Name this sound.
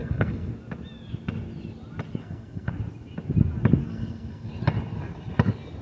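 basketball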